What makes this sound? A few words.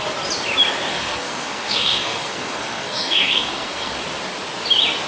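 bird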